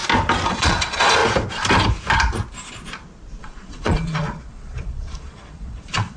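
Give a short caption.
Side cutters snipping plastic mounting tabs off a car-stereo dash adapter kit, with scraping and handling of the plastic between cuts. Irregular clicks and snaps.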